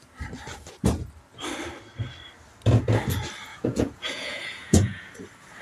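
A person breathing heavily and sighing close to the microphone, with scattered thumps and a few sharp knocks as the phone is carried across the room.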